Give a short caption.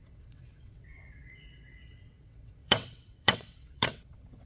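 Sharp chopping strikes of a blade.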